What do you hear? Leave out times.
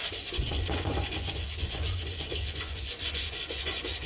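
Steel knife blade being hand-sanded with abrasive paper on a block.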